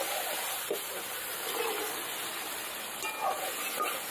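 Masala frying and sizzling in a metal kadai as a metal spatula stirs boiled dried peas (matar) into it. There are sharp spatula clinks against the pan about a second in and a few more near the end.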